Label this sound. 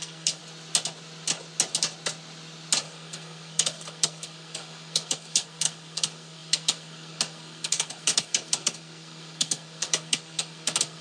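clicking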